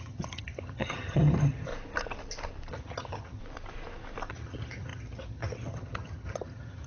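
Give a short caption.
Close-up eating sounds of two people chewing and biting food, mostly noodles and chicken, with many small clicks and smacks.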